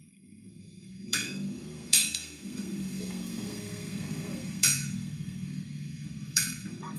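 Metal fork and spoon clinking and scraping against a plate while eating, with four or five sharp clinks, the loudest about one and a half seconds in, over a low steady hum.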